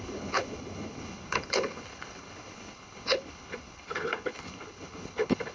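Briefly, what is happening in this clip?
Small metallic clicks and taps as the control valve of an antique brass blowtorch is taken apart with a wrench and by hand.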